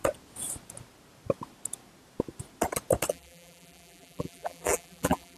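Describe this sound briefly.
Computer keyboard keys and mouse buttons clicking, a few sharp clicks at a time with short pauses between.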